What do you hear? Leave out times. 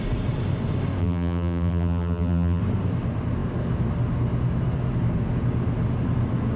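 Road noise inside a moving car's cabin: a steady engine and tyre drone.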